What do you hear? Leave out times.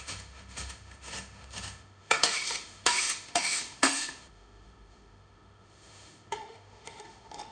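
Dishes and metal utensils being handled.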